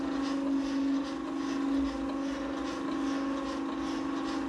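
Motor-driven feed machine running with a steady, unbroken hum while it fills feed into a bag.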